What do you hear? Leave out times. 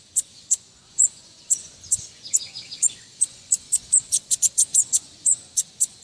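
Bananaquit (sibito) singing.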